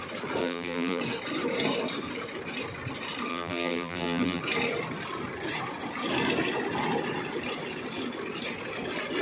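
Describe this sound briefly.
Massey Ferguson tractor running with a Bharat Baler 1050 round baler hitched behind it.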